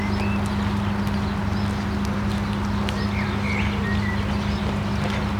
Berlin, Magnus-Hirschfeld-Ufer - idling sightseeing boat
pleasantly oscillating low frequency idle of a sightseeing boat at the other side of the river. crows crying out over the trees. runners passing by.
Berlin, Germany